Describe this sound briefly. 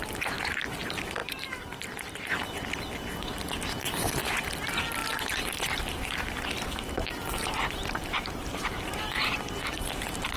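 Several cats eating boiled carp off a plate close to the microphone: irregular wet chewing, smacking and licking.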